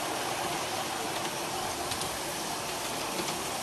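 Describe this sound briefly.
Miniature railway train running along its track, heard from on board: a steady running noise with a low hum and scattered short clicks from the wheels on the rails.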